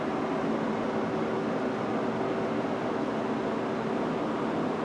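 Steady mechanical hum with a rushing, fan-like noise and one constant low tone, unbroken throughout.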